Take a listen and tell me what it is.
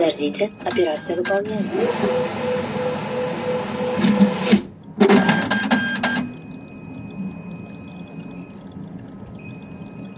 Sberbank-ATM-processed
Processed russian atm
16bit, atm, machine, recording, speech, voice